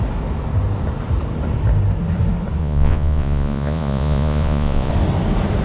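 Low, steady rumble of wind and road noise on the microphone of a camera riding along on a bicycle, with a few faint clicks.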